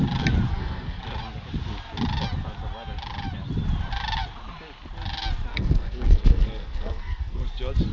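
A flock of sandhill cranes calling, several separate calls following one another roughly once a second. Heavy low rumbling on the microphone runs underneath and is loudest about five and a half to six and a half seconds in.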